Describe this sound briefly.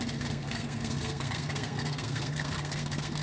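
Engine of a square-body Chevrolet 4x4 street-class pulling truck running steadily at high revs under full load as it drags the weight sled down the track.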